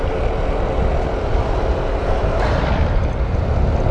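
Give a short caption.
Motorcycle ridden along a road: steady rumble of wind buffeting the rider's microphone, with the engine running underneath.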